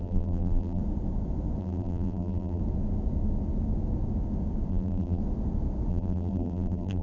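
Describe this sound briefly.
Car driving along a town street: steady low rumble of tyres on the road and the engine.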